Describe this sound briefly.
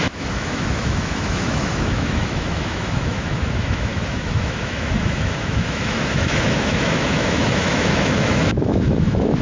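Shorebreak waves breaking and washing up the sand, a continuous rush of surf with wind on the microphone.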